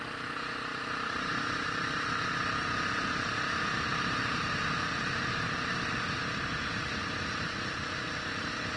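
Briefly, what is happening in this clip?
A vehicle's engine running steadily while driving, heard from an onboard camera.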